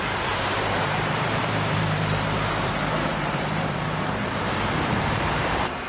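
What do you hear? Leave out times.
Historic trams and an Ikarus articulated bus passing on a rain-wet street: wheels and tyres hissing on the wet road with wind on the microphone.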